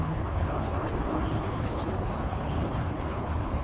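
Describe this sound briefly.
Steady low rumble of distant traffic, with a dozen or so brief, high bird chirps scattered throughout.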